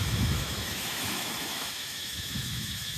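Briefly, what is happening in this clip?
Small waves washing onto a sandy beach as a steady hiss.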